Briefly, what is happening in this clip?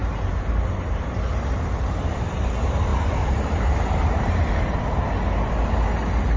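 Steady outdoor city street noise with a continuous low rumble underneath.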